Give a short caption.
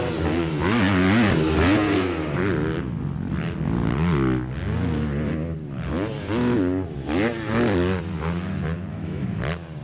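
Motocross bike engines revving hard around a supercross track, the pitch repeatedly climbing and dropping as the riders work the throttle through jumps and corners.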